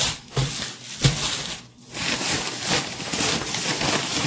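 Plastic grocery bags rustling and crinkling as items are rummaged out of them, with two knocks in the first second and a short pause near two seconds in.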